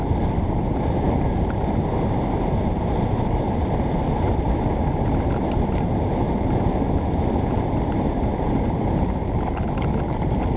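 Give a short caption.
Wind buffeting a helmet-mounted camera's microphone, mixed with the tyres and bike rumbling over a dirt trail on a fast mountain-bike descent.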